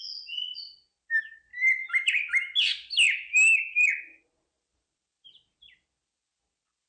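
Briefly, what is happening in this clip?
Greater green leafbird (cucak ijo) singing. It gives long phrases of rapid trilled notes that waver up and down in pitch, alternating with shorter jumbled chattering phrases, with brief pauses between.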